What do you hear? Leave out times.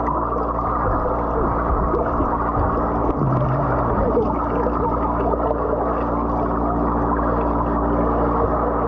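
Muffled underwater pool sound from a submerged action camera.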